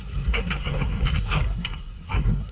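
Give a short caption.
Steady hum of a fishing boat at sea.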